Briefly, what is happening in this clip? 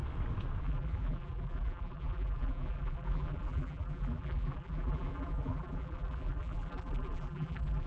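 Steady rumbling wind noise on a helmet-mounted action camera's microphone while cycling along, with no breaks or distinct events.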